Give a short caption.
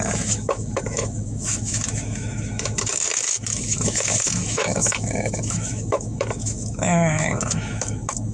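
A deck of tarot cards being shuffled by hand: quick, irregular flicks and snaps of the cards.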